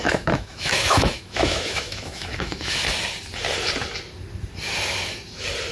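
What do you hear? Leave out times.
Cardboard packaging and a paper instruction leaflet handled by hand: irregular rustling, scraping and light taps as the box is opened and its contents lifted out.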